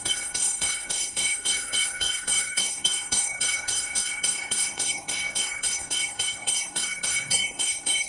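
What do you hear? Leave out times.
Level crossing warning bell ringing continuously with rapid, even strikes as a V/Line N class diesel locomotive approaches.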